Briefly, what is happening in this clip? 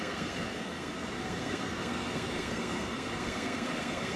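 A freight train of loaded car-transport wagons rolling past at steady speed: a continuous rumble and clatter of steel wheels on the rails, with a faint high ringing over it.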